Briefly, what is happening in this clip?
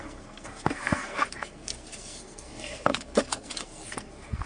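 Handling noise inside a car's cabin.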